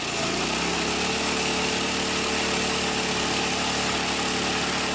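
Small single-cylinder go-kart engine run up to full throttle over about the first second, then held at steady high revs while the kart is held back and its rear tires spin on the pavement in a burnout.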